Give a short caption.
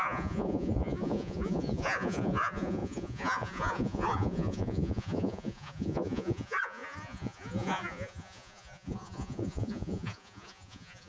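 Several dogs barking and yipping in short bursts as they chase each other in play, over a steady low rumble.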